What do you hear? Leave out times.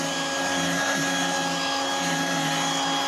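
Royal Dirt Devil Hand Vac model 103 running steadily: its 2-amp motor makes a high, even whine over the rushing air.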